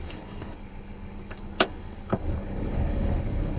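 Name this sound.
car engine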